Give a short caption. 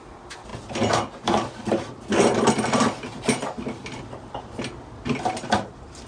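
Plastic flexible corrugated shower waste hose and drain fitting handled and pushed through a hole in a wooden floor during a test fit.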